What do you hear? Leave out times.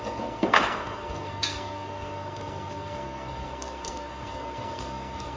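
Metal clinks and rattles of a snowmobile chain-case drive chain and gears being lifted out of the chain case.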